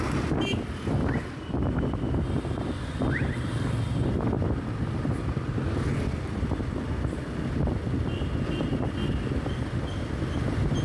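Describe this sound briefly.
Motorcycle riding along a city street, its engine and road noise running steadily, with traffic horns beeping in short repeated toots a couple of times.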